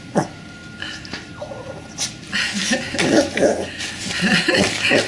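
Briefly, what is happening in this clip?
Squeaker in a plush cow dog toy squeaking several times as a Chihuahua chews and carries it, with scattered rustles and clicks in between.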